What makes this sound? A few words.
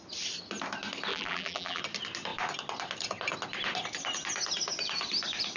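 trowel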